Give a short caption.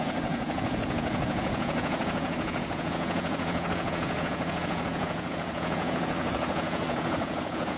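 Turbine helicopter with a two-bladed main rotor running on its pad while the rotor turns up to speed: a steady high-pitched turbine whine over dense engine and rotor noise.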